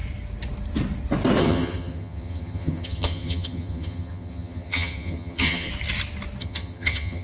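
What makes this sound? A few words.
power tool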